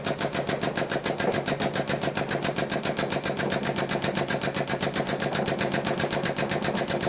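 Air-over-hydraulic press pump cycling rapidly in a steady, fast rattle of about eight strokes a second, driving the ram that pushes a keyway broach through a die blank.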